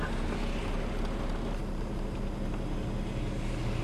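Heavy truck's engine running, heard from inside its cab, over the hiss of traffic on a wet road; a steady low engine hum comes in about halfway through and grows louder toward the end.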